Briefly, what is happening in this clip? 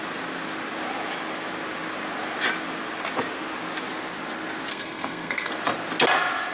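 Scattered light clicks and taps of a finned transmission cooler and its hose fittings being handled against the front of a radiator.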